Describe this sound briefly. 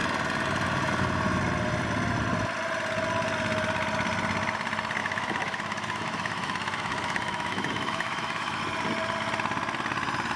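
Single-cylinder diesel engine of a two-wheel walking tractor running steadily under load, hauling a trailer of rice sacks through mud.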